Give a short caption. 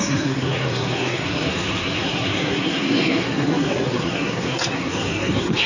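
Plastic ramen packet crinkling and crackling as it is opened and the dry noodles are broken up into a plastic container.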